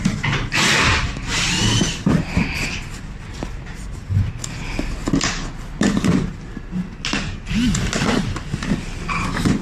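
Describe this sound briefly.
Unboxing by hand: a cardboard box being opened and its packaging handled, giving an uneven run of knocks, scrapes and rustles.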